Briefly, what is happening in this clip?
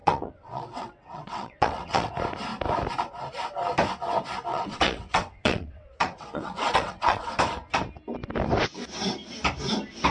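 Hand saws cutting wooden planks.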